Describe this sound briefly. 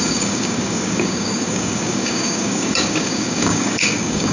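Soft sounds of a person chewing bread, with a few sharp mouth or tearing clicks.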